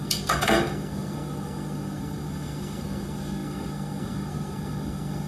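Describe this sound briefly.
Light clicks and taps of a kitchen knife on a wooden cutting board and against a mixing bowl as boiled eggs are halved and their yolks scooped out.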